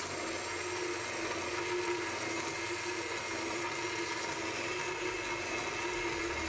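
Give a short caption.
Hitachi benchtop band saw running and cutting through a flat steel bar, a steady, even saw noise with a faint wavering whine.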